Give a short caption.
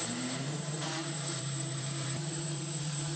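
Loud, steady mechanical drone of a running engine-driven show machine.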